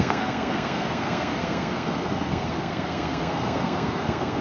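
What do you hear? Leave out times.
Ocean surf washing onto a sandy beach, a steady rush of noise, with wind buffeting the microphone.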